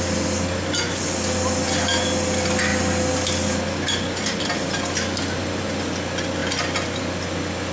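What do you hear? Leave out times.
Railway track maintenance vehicle working at night: its engine gives a steady low drone throughout.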